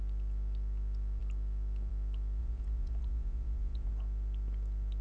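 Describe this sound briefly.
Steady low electrical hum on the recording, with faint, irregular short clicks scattered over it, most likely computer-mouse clicks as an image is positioned and selected.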